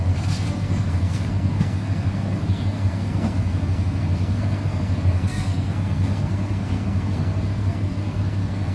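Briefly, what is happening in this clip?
Steady low machine hum under a constant noisy background.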